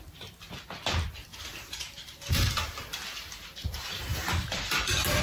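Handling sounds at an ironing board: a clothes iron pressing cotton fabric and being set down with a sharp knock a little under two and a half seconds in, then light clicks and fabric rustling as the cloth is handled near the end.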